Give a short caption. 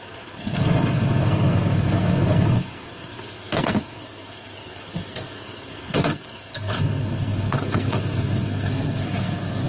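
Pensonic twin-tub washing machine in its wash cycle.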